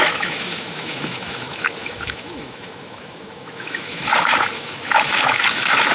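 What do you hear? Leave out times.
Splashing and sloshing in shallow muddy water among grass as someone wades through it, in irregular bursts.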